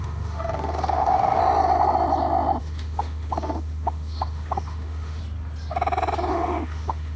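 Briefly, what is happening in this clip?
Broody hen sitting on eggs in a nest box, giving short soft clucks.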